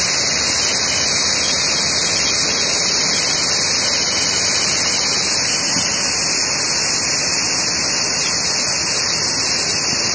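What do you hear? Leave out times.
Aerosol spray can discharging continuously through its nozzle straw: a steady, even hiss.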